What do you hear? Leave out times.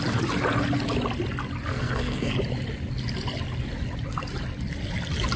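Small waves lapping and trickling in shallow lake water at the shore, with irregular soft splashes over a steady low rumble.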